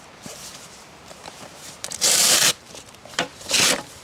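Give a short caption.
Clicks, knocks and light clinks of a heater's gas hose and fittings being handled and connected.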